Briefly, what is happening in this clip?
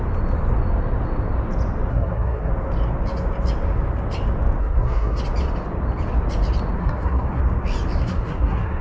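Wild birds chirping and calling in short, scattered notes over a steady low background rumble.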